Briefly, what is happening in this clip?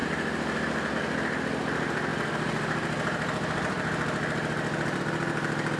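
2017 Yamaha FZ-07's 689 cc parallel-twin engine idling steadily.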